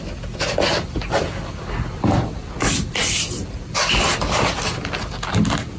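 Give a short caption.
Packaging bag rustling and crinkling as it is shaken out and handled over a bowl of cornstarch chunks, with scattered crackles and soft knocks.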